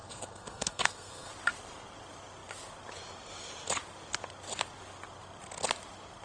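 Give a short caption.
Knife blade shaving a wooden spoon blank by hand.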